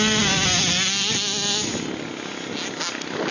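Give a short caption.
Dirt bike engine revving hard.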